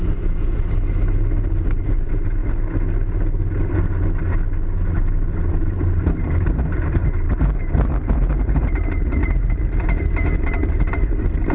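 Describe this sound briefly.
Ultralight aircraft's engine and propeller running steadily while it rolls and taxis over grass, with frequent small knocks.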